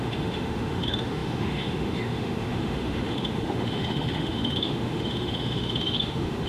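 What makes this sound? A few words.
wildlife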